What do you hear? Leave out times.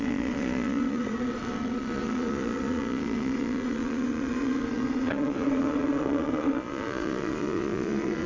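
Kawasaki ZX-25R 250 cc inline-four sport bikes with a wasp-like engine note. First several engines rev up and shift through the gears pulling away together.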